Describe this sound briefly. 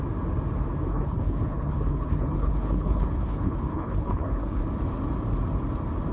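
Steady low road rumble of tyres and engine heard inside a moving car's cabin while cruising on an open road.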